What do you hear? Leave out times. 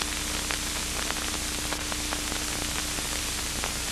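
Steady hiss with faint, irregular crackles and a thin steady hum: the background noise of an old film soundtrack, with no machine sound standing out.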